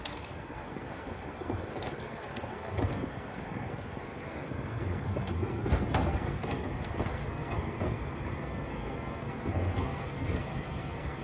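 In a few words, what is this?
garbage truck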